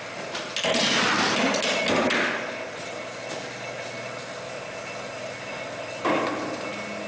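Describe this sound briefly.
Hydrogen-fuelled 3/4-scale replica Otto & Langen atmospheric free-piston engine running.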